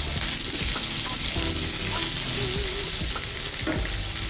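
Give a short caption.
Thinly sliced onions frying in hot oil with a tempering of mustard seeds, cumin, urad dal, chana dal and dried red chillies: a steady sizzle.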